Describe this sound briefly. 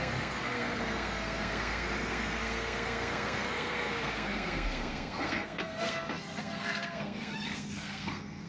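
Hino FM 280 JD dump truck's diesel engine revving hard under load in surges, its pitch rising and falling, as the truck strains to pull its wheels out of deep mud ruts.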